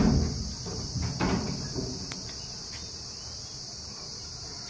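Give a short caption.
Crickets chirring steadily, a continuous high hum.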